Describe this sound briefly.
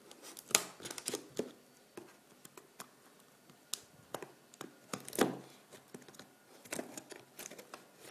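Product packaging being pulled and torn open by hand: irregular rustling, crinkling and tearing with scattered clicks and knocks.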